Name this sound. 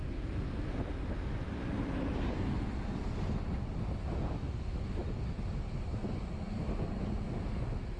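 wind noise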